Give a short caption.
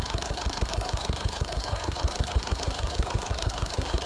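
Ursus C-330 tractor's two-cylinder diesel engine idling with an even pulsing beat.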